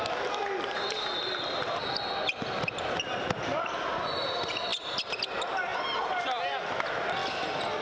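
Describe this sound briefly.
Live game sound in a basketball gym: a basketball being dribbled and bouncing on the hardwood court, with sharp knocks throughout, under continuous indistinct crowd and player voices that echo in the large hall. A few short high-pitched squeaks come through now and then.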